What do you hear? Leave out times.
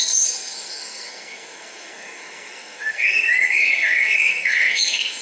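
Early-morning birdsong.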